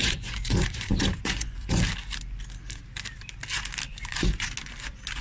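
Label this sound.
plastic bag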